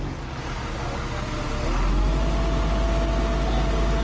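Bucket truck engine running under the Altec aerial boom. About two seconds in, it speeds up with a rising whine and then holds a steady, louder, higher-pitched hum as the boom swings the bucket.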